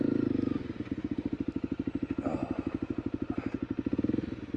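Honda CRF250L's single-cylinder four-stroke engine pulling steadily under load on the climb, then dropping about a second in to a slow, even idle of separate firing pulses, roughly ten a second. Now and then a light clatter can be heard.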